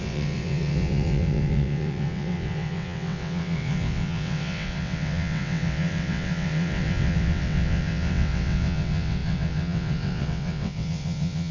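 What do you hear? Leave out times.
Saito FS-60R3 three-cylinder four-stroke radial model aircraft engine, running on glow fuel, turning its propeller at a steady, even speed.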